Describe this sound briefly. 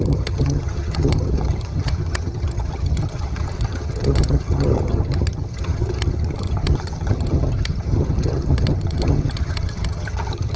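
Wind buffeting the microphone of a handlebar-mounted camera on a riding cargo bike, a steady low rumble, with frequent clicks and rattles from the bike running over a rough grassy track.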